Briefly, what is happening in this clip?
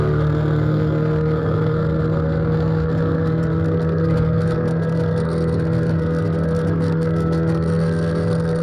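Vehicle engine running at a steady speed while driving on a wet road at night.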